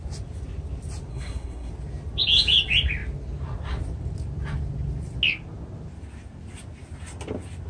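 Small birds chirping: a short run of chirps about two and a half seconds in and a single chirp about five and a half seconds in, over a low steady hum.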